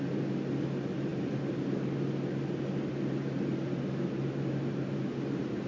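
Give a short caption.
A steady low drone with a constant hum underneath, unchanging in level throughout.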